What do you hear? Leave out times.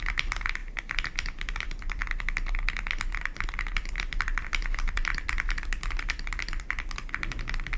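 Continuous fast typing on an Akko ACR Pro Alice Plus mechanical keyboard fitted with lubed Akko Jelly Pink linear switches, with an aluminum plate and Poron plate foam: a dense run of key clicks.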